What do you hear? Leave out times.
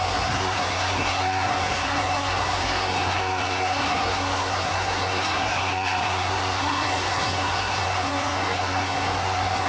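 Scattered metallic clicks and knocks as a drill bit in its chuck is handled and set into the bench drill bit sharpener.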